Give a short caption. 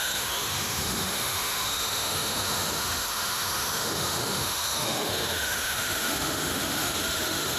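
Dyson Supersonic hair dryer running on its highest fan setting: a steady, strong rush of blown air.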